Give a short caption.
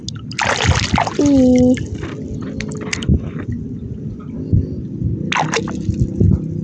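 A hand sloshing and splashing in shallow water while digging in the muddy bottom for clams, in a few short bursts.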